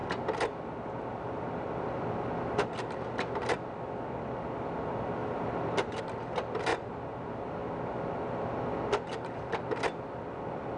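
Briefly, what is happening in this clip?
Slide projector changing slides.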